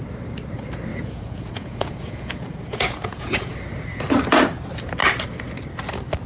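Baseball cards and plastic card holders being handled: scattered light clicks and rustles, with a few sharper clicks about two and a half, four and five seconds in.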